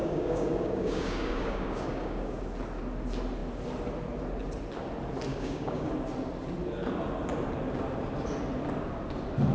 berlin, donaustraße: rathaus neukölln, bürgeramt, treppenhaus - the city, the country & me: neukölln townhall, citizen centre, stairwell
the city, the country & me: february 18, 2013
Berlin, Deutschland, European Union, 18 February 2013